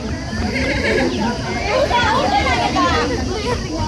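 Many girls' high voices shouting and calling over one another, players and onlookers cheering on a kabaddi raid. The calls grow busier about halfway through.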